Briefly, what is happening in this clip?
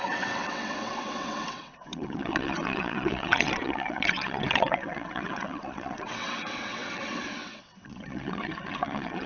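Scuba diver breathing through a regulator underwater: a hiss on each inhale and a rush of bubbling on each exhale, about five breath cycles.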